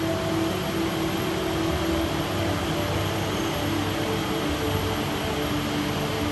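Steady ambient noise of a large enclosed atrium: an even hiss with a low hum that shifts slightly in pitch about halfway through.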